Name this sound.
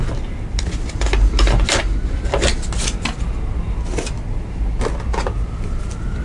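trading cards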